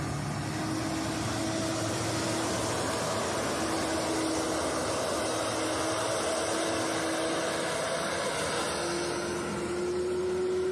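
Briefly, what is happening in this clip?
Brandt road-rail truck, a diesel semi tractor riding the rails on its tires and guide wheels, running past at close range while pulling rail cars: a steady engine drone with a held tone over a constant rolling noise.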